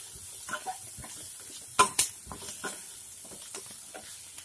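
Sliced onions frying in oil in a nonstick pan, sizzling steadily while a spatula stirs them with scattered scraping clicks, and two sharp knocks against the pan about two seconds in.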